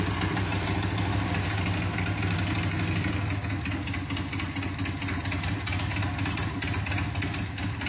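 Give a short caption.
Custom chopper's V-twin motorcycle engine running steadily.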